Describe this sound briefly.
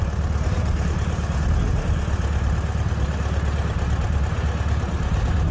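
Engine of a Land Rover-based road-train locomotive idling steadily, with a low, even pulsing sound.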